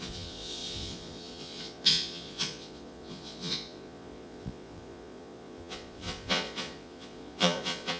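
Cured aquarium silicone seams tearing loose as a glass panel is slowly pried off a glass tank: irregular sharp snaps and crackles, coming closer together and louder near the end as the silicone lets go.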